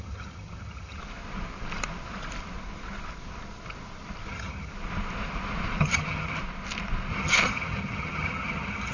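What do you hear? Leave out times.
Kayak under way on choppy water: water splashing and lapping along the plastic hull, with a low rumble of wind on the microphone.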